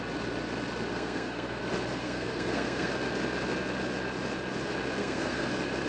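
Motorcycle engine running steadily while riding at cruising speed, recorded by an action camera mounted on the bike, with wind and road noise over it and a thin whine that rises slightly in pitch.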